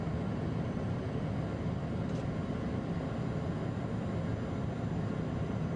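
Steady drone of an aircraft's engines heard from inside the cabin, even and unbroken, heaviest in the low end.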